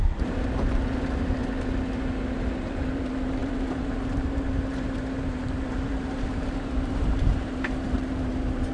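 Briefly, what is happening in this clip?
Mercedes-Maybach G 650 Landaulet's twin-turbo V12 running at a steady, unchanging engine speed as the vehicle drives slowly off road, over a constant low rumble.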